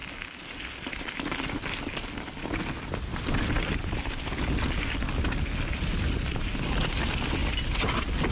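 Mountain bike rolling fast down a wet dirt forest trail: a steady crackle and rush of the tyres on dirt and roots, with many small knocks and rattles as the bike bumps over the ground.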